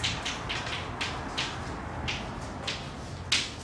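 Chalk tapping and scratching on a blackboard as an equation is written: a quick, uneven run of short sharp taps, about three a second, over a low steady room hum.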